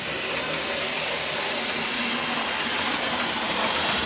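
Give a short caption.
Model trains running on a layout: a steady mechanical running sound of small electric motors and wheels on track, with a low humming note that comes and goes. Among them is a model Class 47 diesel hauling an express.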